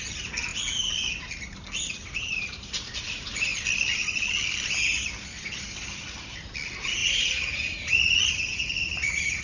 Byron bay. Fruit Bat colony
A colony of hundreds of Fruit Bats wakes up in a local wetland. Their calls can be heard throughout the night as they fly over houses and farms in search of fruit and nectar.